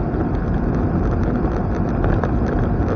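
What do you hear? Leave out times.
A car driving at steady speed, heard from inside the cabin: a continuous low rumble of tyres on the road and engine noise.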